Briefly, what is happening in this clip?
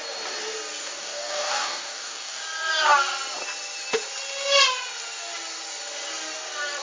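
Microfiber cloth rubbing back and forth over a car's painted door panel, scrubbing off leftover sticker glue.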